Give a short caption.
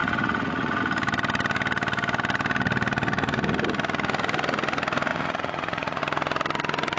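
Kubota ZT155 single-cylinder diesel engine of a two-wheel walking tractor running under load as it hauls a loaded trailer through deep mud, its engine note rising and falling.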